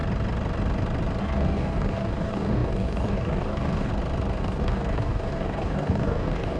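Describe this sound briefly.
Engine of the vehicle carrying the camera, running with a steady hum as it pulls away and drives slowly through the streets.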